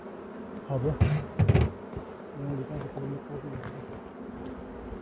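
Honeybees buzzing in an open hive, a steady hum.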